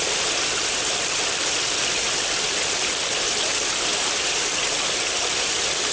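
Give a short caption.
A small forest creek running steadily over and around a jam of fallen logs: an even, continuous burble of flowing water.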